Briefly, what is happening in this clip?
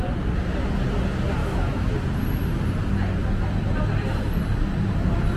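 Steady city road traffic running below, a continuous rumble, mixed with indistinct voices of passers-by.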